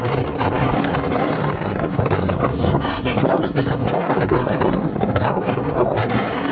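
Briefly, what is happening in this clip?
Wind rushing and buffeting the phone's microphone from a moving vehicle, mixed with road noise.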